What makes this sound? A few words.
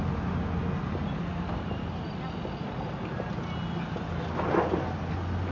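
traffic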